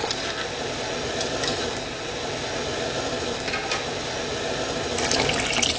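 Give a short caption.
Water in an enamelled cast-iron pot hissing and bubbling as it heats, with dumplings dropped in by hand.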